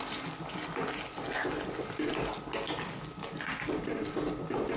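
A wooden spoon stirring a thick simmering beef curry in a nonstick pan, with wet slopping and squelching of the sauce. The spoon knocks against the pan a couple of times.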